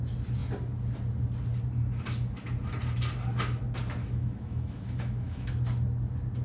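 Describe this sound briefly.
Plastic parts of vertical blinds clicking and rattling as they are handled and clipped in at the headrail, in scattered short bursts.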